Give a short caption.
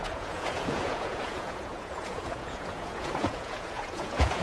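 Running river water: a steady rush of flowing water, with a few faint ticks and splashes in it.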